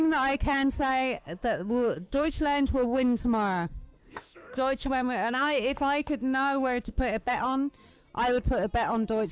Nürnberg, Backside
comment of a drunk irish lady to the question who´s going to win the EM semifinal Germany vs Turkey.
Nuremberg, Germany